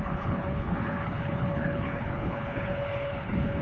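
Airbus A321neo's Pratt & Whitney geared turbofan engines running at taxi power: a steady rumble with a constant whine held on one pitch.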